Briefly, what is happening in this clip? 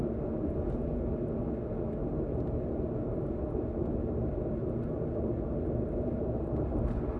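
Steady road and engine noise inside a car cruising on an expressway: an even low rumble with a faint steady hum.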